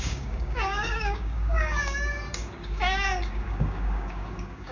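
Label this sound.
cat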